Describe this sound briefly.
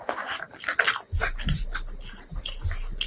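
Close-miked chewing with irregular crunches and wet mouth clicks, along with fingers gathering and pressing curry-coated food on a wooden board.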